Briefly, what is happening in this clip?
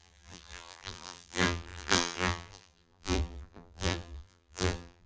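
Hands squeezing and poking a thick green glossy slime mixed with clay and small foam beads.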